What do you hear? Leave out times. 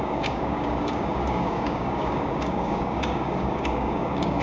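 A person chewing and crunching food eaten by hand, biting into raw green chillies.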